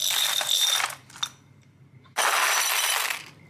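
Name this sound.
mosaic tiles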